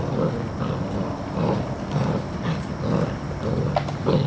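Six-week-old Šarplaninac puppies grunting and growling as they play-fight over a toy, in short low sounds every half second or so, with a sharp click about four seconds in.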